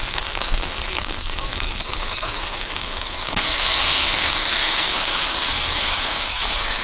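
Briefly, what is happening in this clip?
Diced venison sizzling as it fries in a pan on a portable gas canister stove.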